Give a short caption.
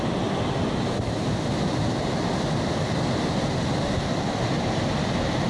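Floodwater on the River Thames pouring through a lock weir's sluice gates, a steady rush of water with the weir running close to its limit.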